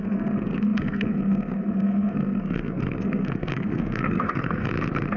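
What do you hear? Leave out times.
Bicycle rolling along a concrete street at cruising speed.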